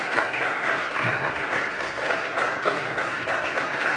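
Applause in a parliament chamber: many people clapping steadily.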